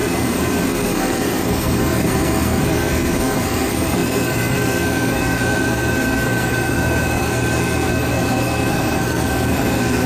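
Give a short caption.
Steady industrial machinery hum.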